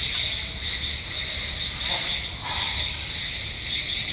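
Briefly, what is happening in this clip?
Steady high-pitched chorus of insects.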